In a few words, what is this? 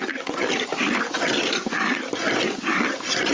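hand tool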